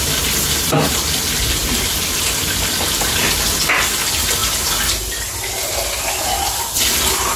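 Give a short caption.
Water running from a kitchen tap, steady, with a few sharp knocks along the way.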